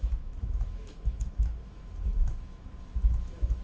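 Typing on a computer keyboard: a run of several irregular keystrokes.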